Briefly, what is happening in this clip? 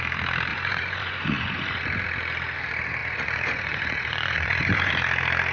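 Farm tractor's diesel engine running steadily, a constant low drone while it works the field.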